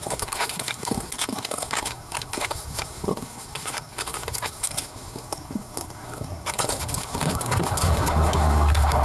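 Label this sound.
paintbrush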